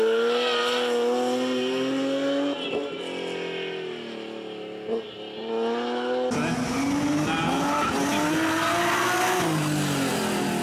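Rally BMW M3 E36's straight-six engine revving hard under load, its pitch climbing and then breaking at gear changes and lifts. About two-thirds through, the sound cuts suddenly to the car sliding through a turn, the engine rising and falling with tyres squealing.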